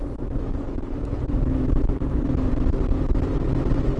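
Bass boat's outboard motor running steadily under way, a continuous low hum with the rush of the hull through the water.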